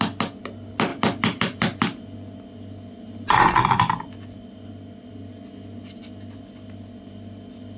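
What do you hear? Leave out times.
Ice cream bars on wooden sticks being handled and set down on a glass plate: scattered light clicks and clinks.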